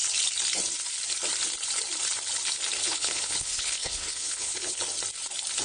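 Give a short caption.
Peeled shallots sizzling in hot oil in a metal kadai: a steady frying hiss, with a few soft knocks as more shallots are dropped in.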